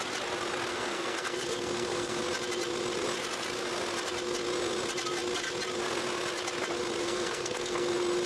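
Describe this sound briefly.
Wooden boards clattering and knocking together as they are handled and stacked, over a steady machine hum.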